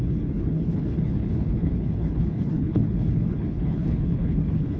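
Steady cabin noise inside a Boeing 737-800 on approach with flaps extended: a low, even rumble from its CFM56 turbofan engines and the airflow over the fuselage, with a faint steady hum underneath.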